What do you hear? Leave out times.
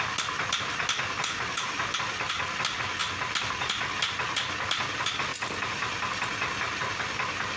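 Small power forging hammer running steadily, its ram knocking in a rapid, even rhythm as it forges a red-hot axe head. Later, hand-hammer blows on the axe head on an anvil mix in over the machine's constant running.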